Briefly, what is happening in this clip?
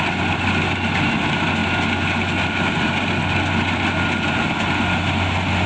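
Kubota DC-70 Plus rice combine harvester running steadily while harvesting: the diesel engine's constant low hum with the clatter and whirr of its cutting and threshing machinery.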